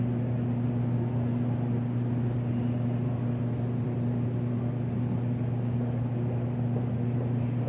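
Steady low machine drone: a deep hum with a second tone an octave above, even and unchanging.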